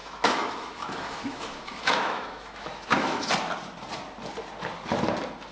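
Cardboard packaging being handled as a vacuum brush attachment is worked out of its small cardboard box: about five sharp knocks and scrapes with rustling between them.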